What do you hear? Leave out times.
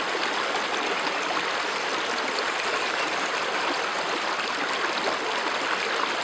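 Shallow, stony river running over rocks and riffles: a steady rush of flowing water.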